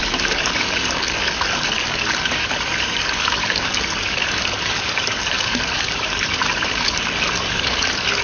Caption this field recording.
Lavoir Saint Léonard à Honfleur (Calvados)